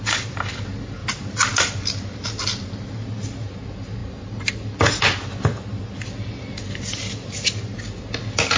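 Apple Pencil Pro's cardboard packaging being handled: scattered light taps and clicks of the card, the loudest cluster a little past halfway and another near the end, with a brief sliding rustle of paper or card just after the middle. A faint low hum runs underneath.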